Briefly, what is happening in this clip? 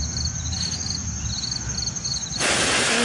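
Crickets chirping in a steady high pulsing trill.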